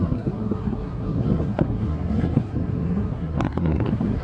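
Wind buffeting the microphone with low rumble from a moving vehicle, steady throughout. There is a single click about one and a half seconds in and a quick run of about half a dozen sharp clicks about three and a half seconds in.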